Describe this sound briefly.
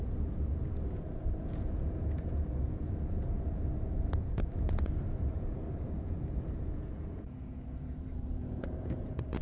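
Double-decker bus engine heard from on board while running along the road, its note rising and falling with engine speed, with the rumble of the body and several sharp rattles and knocks.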